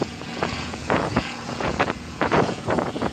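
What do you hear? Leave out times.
Britten-Norman Islander twin-engine propeller plane climbing out after takeoff and passing overhead.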